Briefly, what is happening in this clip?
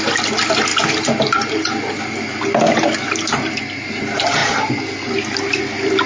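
Wooden spoon stirring milky white sauce in a saucepan: liquid sloshing with irregular small scrapes of the spoon against the pan.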